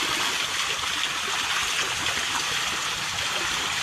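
A school of milkfish (bangus) thrashing at the pond surface in a feeding frenzy on freshly scattered feed: steady, continuous splashing of water.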